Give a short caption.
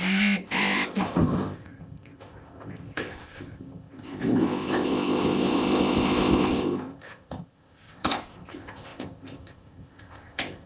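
1957 Singer 201K23 sewing machine running steadily under its electric motor.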